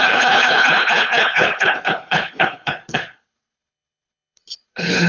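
A man laughing heartily, a quick run of pulses that fades out about three seconds in.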